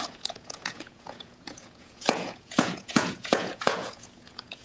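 Ice crunching and crackling as a plate of ice is pressed hard against the belly: a run of short, sharp crackles, with about five louder crunches in the middle.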